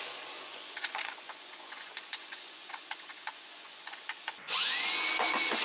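A screwdriver hand-tightens flathead wood screws through an iron pipe floor flange, making light scattered clicks and scrapes. About three-quarters of the way in, a power drill runs for about a second, its motor rising in pitch and then holding steady.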